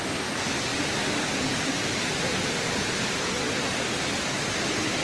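Waterfall rushing steadily: an even, loud sound of falling water with no breaks.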